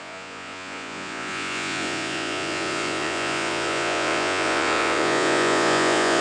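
Vintage tractor engine running steadily as the tractor drives up the lane toward the listener, growing steadily louder.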